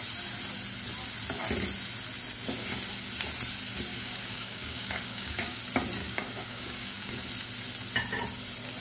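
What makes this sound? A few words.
frying food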